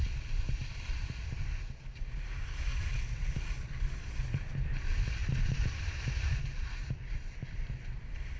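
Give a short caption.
Skis hissing and scraping over spring snow, the hiss swelling with each turn, over wind buffeting the action camera's microphone.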